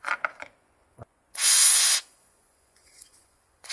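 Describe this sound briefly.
Liquid sprayed onto a rusty metal lighter in three short hissing bursts.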